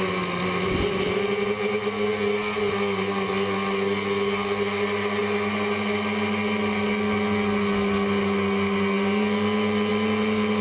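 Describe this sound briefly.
Tricopter's motors and propellers buzzing steadily, heard close up from the aircraft itself, the pitch wavering a little with the throttle.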